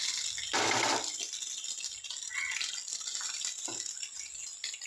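Indian mackerel pieces shallow-frying in hot oil in a non-stick pan, sizzling steadily, while a wooden spatula moves and turns them. There is one louder burst about a second in.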